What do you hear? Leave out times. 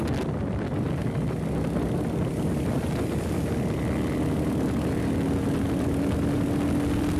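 Royal Enfield Hunter 350's single-cylinder engine running steadily at riding speed, mixed with loud wind rush on the microphone.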